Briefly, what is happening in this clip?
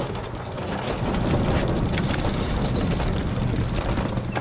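Headsail being set on a sailing yacht: a sheet line hauled by hand and a cockpit winch ratcheting in runs of quick clicks, with a few sharp knocks.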